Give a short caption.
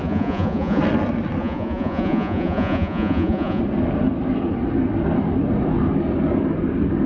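A military jet flies past loudly and climbs away, its engine noise growing duller as it recedes and the hiss fades out of it.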